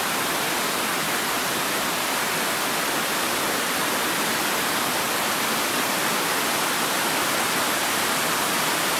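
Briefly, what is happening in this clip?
Steady rushing of water cascading over stepped rock ledges into a shallow stream, an even hiss with no breaks.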